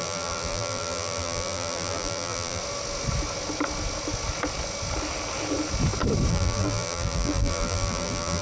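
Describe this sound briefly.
Uneven wind rumble on the microphone over a steady hum and hiss.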